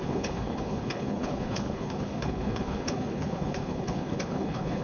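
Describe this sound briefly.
Steady, even ticking over a low steady hum in the cabin of a car standing still in traffic.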